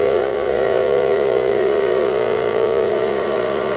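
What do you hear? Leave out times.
Benchtop scroll saw running at a steady speed, its blade cutting thin 5 mm plywood as a piece is fed through; an even, unbroken machine drone with a constant pitch.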